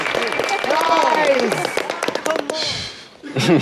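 Clapping from contestants and studio audience, with several voices calling out and laughing over it; the clapping dies away about three seconds in, and a voice laughs near the end.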